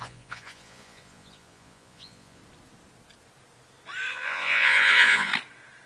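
A Konik horse whinnying once, about a second and a half long, ending in a falling tail: a contact call to herd members it has lost sight of.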